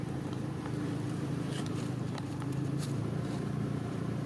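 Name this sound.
ambience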